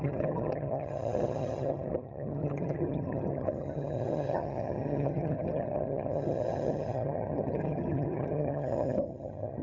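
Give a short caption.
Scuba regulator breathing underwater.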